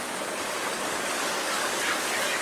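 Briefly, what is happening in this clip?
Seawater washing and splashing over shoreline rocks, a steady rush.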